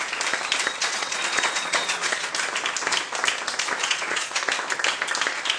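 A small audience applauding, many hands clapping in a dense, steady patter.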